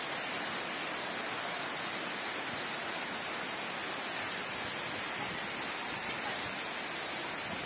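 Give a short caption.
Heavy rain together with water pouring in sheets off the edge of a high concrete aqueduct trough, a steady, unbroken rush of falling water.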